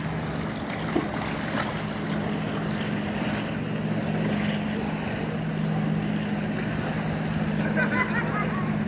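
A steady low motor hum over a faint wash of wind and water.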